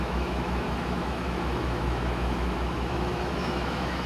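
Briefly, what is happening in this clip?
Steady low rumble of a docked RoRo ferry's running machinery, with an uneven throb in the bass.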